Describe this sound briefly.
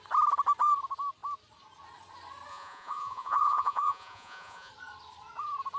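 Local zebra dove (perkutut) singing.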